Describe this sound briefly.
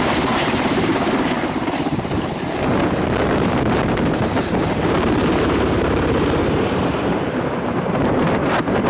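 Loud, steady wind rumble on the microphone mixed with the engine noise of flight-deck vehicles such as forklifts.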